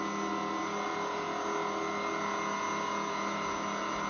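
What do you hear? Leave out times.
Ankarsrum 6230 stand mixer running steadily as it kneads bread dough, a motor whine with several fixed pitches.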